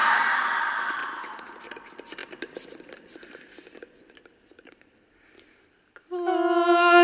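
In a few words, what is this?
female voices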